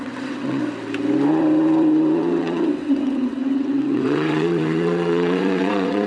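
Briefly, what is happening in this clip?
Small off-road SUV's engine revving through deep mud, its pitch climbing and falling again and again as the throttle is worked.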